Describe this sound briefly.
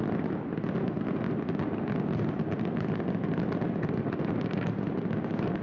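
Continuous barrage of aerial fireworks shells bursting, with many overlapping bangs and crackles merging into a steady rumble.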